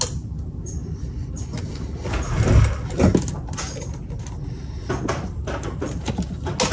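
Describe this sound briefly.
Scattered clicks, knocks and light rattles of parts and hand tools being handled in a car engine bay while the air intake is refitted.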